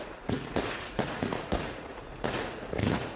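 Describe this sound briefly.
A 127-shot Kimbolton Hell Yeah! firework cake (20 and 25 mm tubes) firing: about a dozen sharp bangs in quick, irregular succession.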